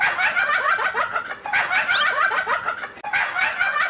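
Rapid clucking calls like a group of chickens, in repeating bursts of quick notes about every second and a half.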